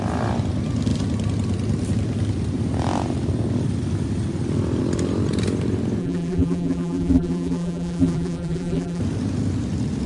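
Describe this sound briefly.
A long convoy of motorcycles, big cruiser motorcycles among small scooters, riding slowly past in a continuous mass of engine noise.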